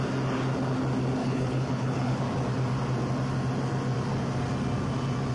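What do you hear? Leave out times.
A parked C-130H Hercules's turbine noise.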